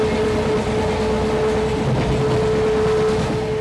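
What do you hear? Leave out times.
Train running at speed, heard from the open doorway of an LHB coach: steady rumble and clickety-clack of the wheels over the rails.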